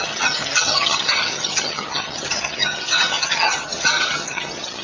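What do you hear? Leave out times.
A spatula stirring and scraping in a cooking pan, with repeated clinks of metal on metal.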